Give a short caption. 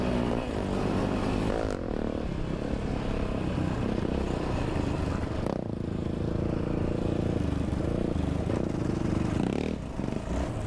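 Yamaha Raptor 700R sport quad's single-cylinder engine, fitted with an aftermarket Monster exhaust, being ridden along a dirt trail. Its pitch rises and falls again and again as the throttle is worked.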